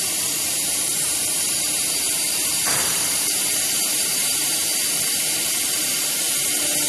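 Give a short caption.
TJ1325 CNC router's 4.5 kW air-cooled spindle running at high speed over a wood door panel: a loud, steady high-pitched whine and hiss.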